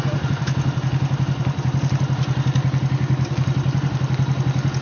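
An engine idling steadily, a low even putter with fast regular pulses throughout.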